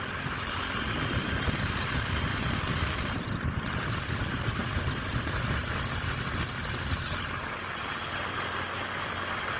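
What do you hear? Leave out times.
Motorcycle engine running steadily at cruising speed, with wind rumbling on the microphone in gusts.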